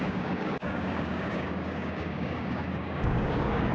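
Steady rushing road and wind noise of a moving car, heard from inside the cabin with a window open. The low rumble changes about two and a half seconds in.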